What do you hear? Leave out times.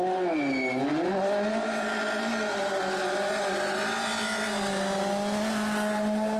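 Small rally car's engine running hard at high revs under full throttle as it races along the course.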